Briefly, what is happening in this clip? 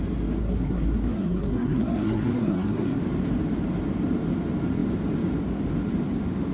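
Boeing 737-700 cabin noise on final approach: steady engine and airflow drone heard from a seat over the wing.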